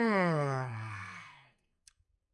a lazy yawn sound
breath, dazed, smacking, tired, yawn, breathe, sleepy, bored, drool, hazy